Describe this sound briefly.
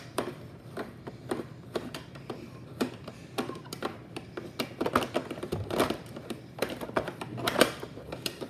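Many small plastic clicks and knocks as a toy garbage truck and toy wheelie bins are handled and moved on a wooden floor.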